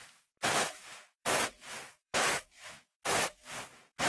Footsteps Sand 3
Boots, Dirt, effect, Foley, Footstep, Footsteps, Grass, Ground, Leather, Microphone, NTG4, Paper, Path, Pathway, Rode, Rubber, Run, Running, Shoes, sound, Stroll, Strolling, Studio, Styrofoam, Tape, Walk, Walking